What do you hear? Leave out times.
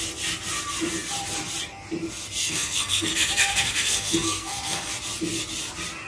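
A rag rubbed by hand over a lithographic stone in quick back-and-forth scrubbing strokes.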